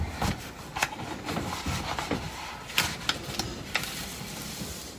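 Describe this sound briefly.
A diamond-painting canvas under its plastic protective film rustling and rubbing as hands unroll and smooth it flat on a table.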